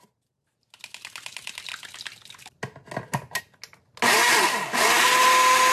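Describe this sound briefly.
Ninja Professional blender with its small single-serve cup blending salad dressing in two runs.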